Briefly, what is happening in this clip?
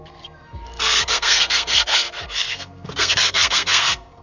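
Skateboard griptape being rubbed hard along the edge of the deck to file the edge smooth. It comes in four runs of fast, gritty back-and-forth scraping strokes.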